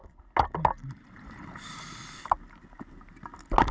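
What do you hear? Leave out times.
Water sloshing and gurgling around a camera held underwater, with many irregular knocks and clicks and brief bursts of hiss.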